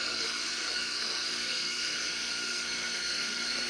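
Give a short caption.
Electric grinder running steadily, a constant high whine with no change in speed or load.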